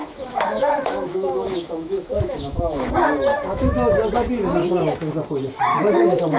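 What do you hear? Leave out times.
Indistinct talk of several people, with a dog barking among the voices.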